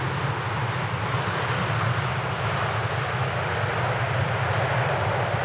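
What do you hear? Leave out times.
Boeing 777-300ER's two GE90 turbofans heard on a landing.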